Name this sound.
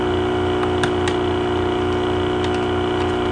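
hum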